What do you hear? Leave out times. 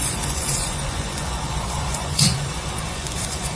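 Scissors snipping through the shoot tips of an azalea during a shaping prune.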